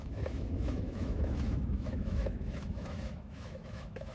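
Hands kneading and mixing carp paste bait in a bowl: a run of irregular short scrapes and crackles over a steady low rumble.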